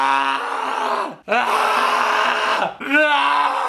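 A young man's loud anguished groans and screams, three long cries in a row, the middle one hoarse and rough: a cry of frustration at getting an answer wrong.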